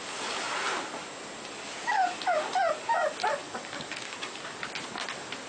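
Month-old American bully puppies play-fighting: a run of about five short, high yelps, each falling in pitch, about two seconds in. Scattered small clicks and scuffles follow.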